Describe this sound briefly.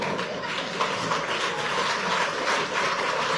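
Audience applauding, a steady clatter of many hands clapping, mixed with crowd laughter.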